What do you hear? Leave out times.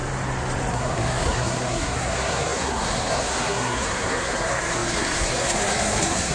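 Freshly overhauled O.S. Alpha 81 glow engine of a Hangar 9 Showtime 50 model aerobatic plane running in flight, a steady distant buzz whose pitch rises and falls a little.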